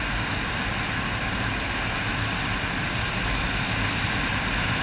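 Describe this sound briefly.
Steady motor hum of a small aircraft carrying the camera in flight, several fixed tones over a constant rush of air noise.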